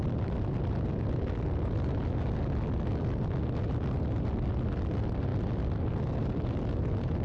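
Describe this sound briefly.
Steady rush of wind and road noise from a moving car, picked up by a camera mounted on the car's hood, with wind buffeting the microphone.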